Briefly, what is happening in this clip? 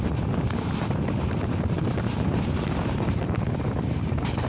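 Wind buffeting the microphone over the steady running noise of a passenger train moving at speed, recorded with the camera held out of the moving coach.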